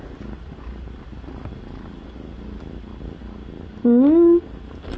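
Kitten purring quietly while being stroked. About four seconds in, a short rising hum from a person's voice.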